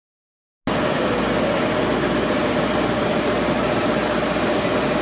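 City street ambience: steady traffic noise with a constant hum. It cuts in abruptly about a second in, after silence.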